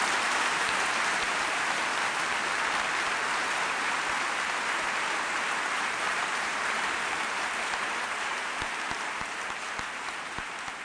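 Audience applauding, starting at once and dying away gradually near the end.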